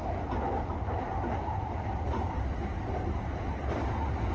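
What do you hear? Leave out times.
Electric commuter train running at speed, heard from inside the front car: a steady rumble with the wheels clicking over rail joints now and then.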